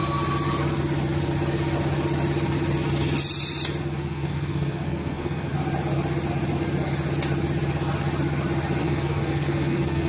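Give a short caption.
Robotic arc welder at work: a steady buzzing, hissing arc over the hum of factory machinery, with a few short sharp clicks.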